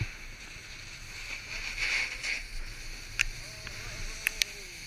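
Snowboard sliding through snow with a steady hiss, swelling to a louder scrape about two seconds in. A few sharp clicks come near the end.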